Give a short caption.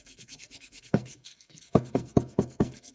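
Sandpaper rubbed by hand over cured JB Weld epoxy on the plastic rim of a Plymouth two-spoke steering wheel, in runs of quick back-and-forth strokes with pauses between. The excess filler over a repaired crack is being sanded down and feathered into the plastic.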